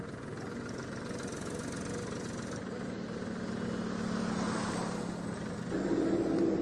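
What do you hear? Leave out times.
A motor vehicle's engine running on the road.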